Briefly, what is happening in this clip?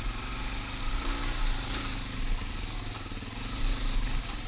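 Off-road vehicle engine running while being ridden, its pitch rising and falling as the throttle changes, over a low fluctuating rumble of wind on the microphone.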